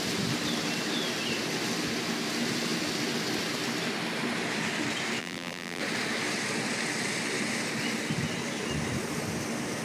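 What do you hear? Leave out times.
Steady rush of a small waterfall pouring into a rock-walled pool, with a few brief, faint bird chirps over it.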